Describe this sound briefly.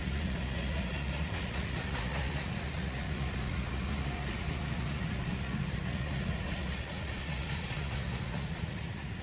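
Freight train cars rolling past close by: a steady heavy rumble of steel wheels on the rails, with repeated clicks of wheels over rail joints.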